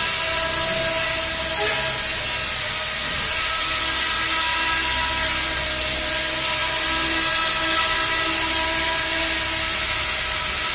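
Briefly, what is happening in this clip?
Small R/C helicopter with a multi-blade rotor head running: a whine of motor and gears with the whir of the rotor.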